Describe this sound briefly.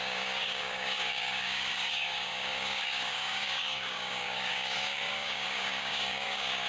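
Backpack brush cutter's small petrol engine running at high speed as its cutting head mows through weeds and grass; the engine note wavers a little as the load changes.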